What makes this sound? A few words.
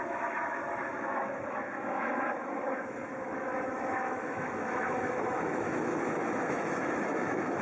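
freight train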